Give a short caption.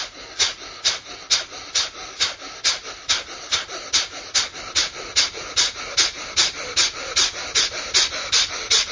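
A man's forceful, rhythmic breaths through the nose in Sudarshan Kriya bellows breathing, each a short sharp rush of air.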